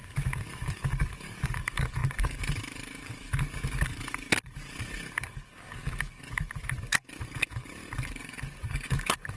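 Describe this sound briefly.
Dirt bike engine revving unevenly as it rides over rough trail, with a few sharp knocks along the way.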